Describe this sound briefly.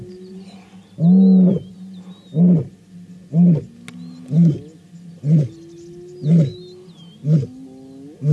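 African lioness roaring: a bout that opens with three long, loud roars.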